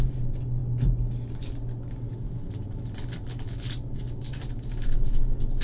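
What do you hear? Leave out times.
2014 Panini Contenders football cards being handled and flipped one after another, with light ticks and slides of card stock.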